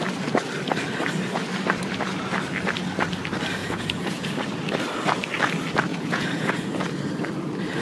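Brisk footsteps on asphalt pavement: a quick, irregular run of light clicks and scuffs, several a second.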